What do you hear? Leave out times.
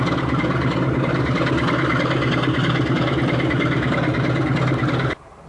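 Diesel engine of a passing inland motor cargo ship: a steady low drone that grows louder in steps.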